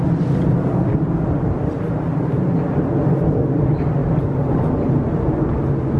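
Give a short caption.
Steady rumble of distant engines.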